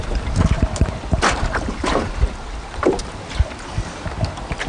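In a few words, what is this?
kayak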